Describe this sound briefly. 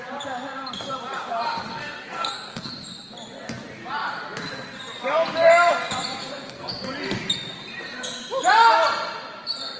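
Live basketball game: a ball bouncing on the court among crowd voices and shouts, echoing in a large gym hall, with the noise swelling and easing several times.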